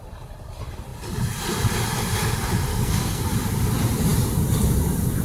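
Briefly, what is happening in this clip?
Ocean surf.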